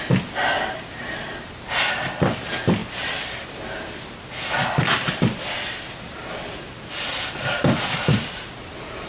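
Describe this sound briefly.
Hard, rhythmic breathing of a person doing jack push-ups.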